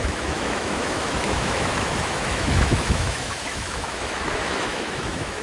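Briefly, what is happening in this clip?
Water rushing and splashing past a sailboat's hull.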